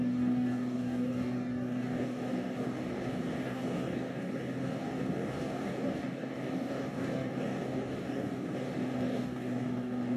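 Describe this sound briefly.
Steady in-cabin drone of a car cruising on a paved highway: engine and tyre noise with a constant low hum.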